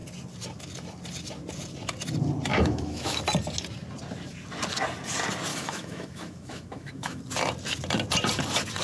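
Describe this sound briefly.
Metal knocks and scrapes as an automotive AC compressor is set back onto its engine mount.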